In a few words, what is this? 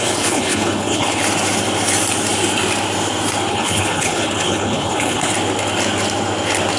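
ribbon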